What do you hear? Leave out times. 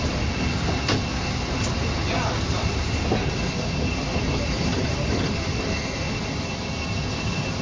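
DE II diesel-electric multiple unit running slowly along the track, heard from inside the cab: a steady low engine and running rumble with a constant high whine.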